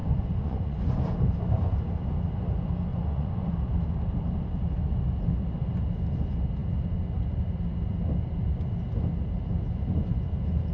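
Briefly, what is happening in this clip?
A train running at speed, heard from inside near the front cab: a steady rumble of wheels on rail and running gear, with a faint steady high tone over it.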